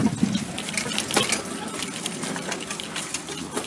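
Footsteps crunching over crusted, patchy snow and dry grass, with an irregular crackle of small clicks.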